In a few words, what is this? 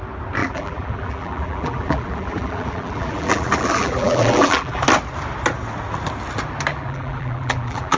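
skateboard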